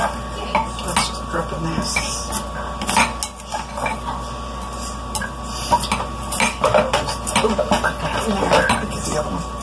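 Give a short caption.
A utensil stirring powdered sugar and shortening into frosting by hand in a glass bowl, with irregular clinks and taps against the glass.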